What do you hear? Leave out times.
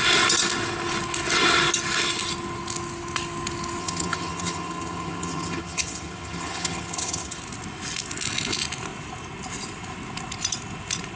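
Glowing charcoal crackling and a skewered slab of beef sizzling as it roasts over the coals, with scattered sharp pops and a few louder hissing bursts.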